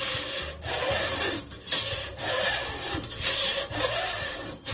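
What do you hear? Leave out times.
A steel file rasping back and forth along the tops of a buck saw blade's teeth, about ten even strokes. This is jointing the blade: filing the teeth down to one height until each tip shows a small shiny flat.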